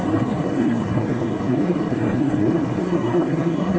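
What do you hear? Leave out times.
Steady rumbling kitchen noise as a thick chili sauce cooks in a frying pan.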